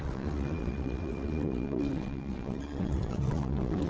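Footsteps up stone steps and onto a tiled floor, under a steady rumble of handheld-phone movement noise, with a faint steady high tone for about two seconds near the start.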